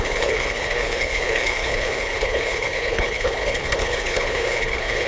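Electric stand mixer running at a steady speed, beating a cheesecake filling: a constant motor hum.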